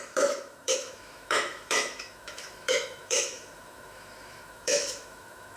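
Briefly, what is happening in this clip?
Metal spoon scraping and knocking against a stainless steel mixing bowl as sticky dough is worked out of it into a cast-iron pot.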